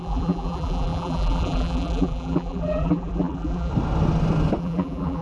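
Euskotren UT200 electric train running past the platform, its wheels clicking over the rail joints in a quick repeated beat over a steady rumble. A brief high tone sounds about two and a half seconds in.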